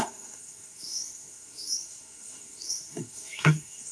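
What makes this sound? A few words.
sewing machine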